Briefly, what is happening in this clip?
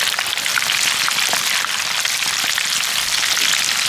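Breaded steak deep-frying in hot oil in a cast-iron pot, just laid into the oil: steady sizzling with many small pops.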